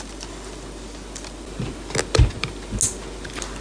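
Handling noise in a quiet small room: a handful of light clicks and knocks in the second half, with a dull thump just before the sharpest click about three seconds in.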